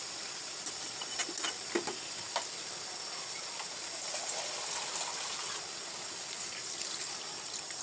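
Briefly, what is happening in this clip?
A fish and sponge gourd curry simmers in a non-stick wok with a steady sizzle.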